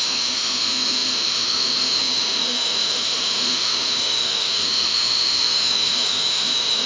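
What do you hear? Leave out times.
Electric angle grinder with a sanding disc taking primer off sheet-metal car body panel, a steady high whine.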